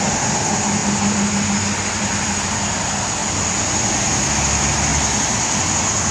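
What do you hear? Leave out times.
A motor vehicle's engine hum passing by.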